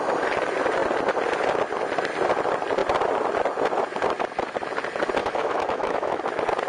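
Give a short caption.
Yamaha Kodiak 450 ATV's single-cylinder four-stroke engine running steadily under way, with tyres on gravel.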